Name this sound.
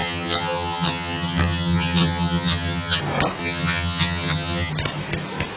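clicks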